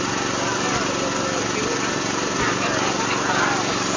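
Steady motor hum of an air blower keeping an inflatable game inflated, with crowd chatter over it.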